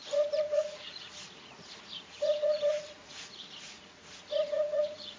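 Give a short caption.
Eurasian hoopoe singing its low, hollow 'oop-oop-oop'.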